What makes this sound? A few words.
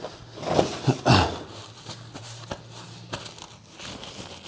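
rustling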